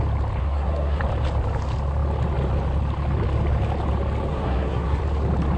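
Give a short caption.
Boat motor running with a steady low rumble, with wind and water noise over it.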